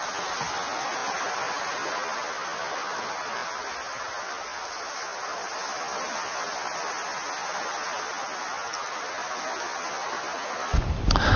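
Steady, even background hiss with no distinct events. About a second before the end a louder low rumble comes in.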